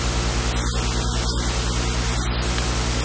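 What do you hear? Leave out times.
Steady hiss with a low electrical mains hum, unchanging throughout: background noise of the recording.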